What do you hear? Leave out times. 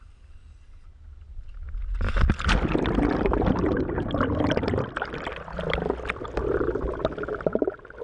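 Water and bubbles heard through a dive camera.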